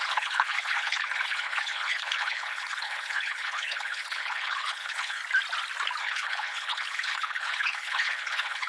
Overschiese Dorpsstraat, Rotterdam, Netherlands - Underwater recording. Windy day
Underwater recording using 2 hydrophones. Very windy day.